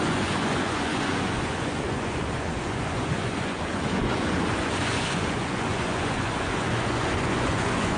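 Open-sea surf washing over a rocky shore: a steady rush of waves, with wind buffeting the microphone and one wave surging a little louder about four and a half seconds in.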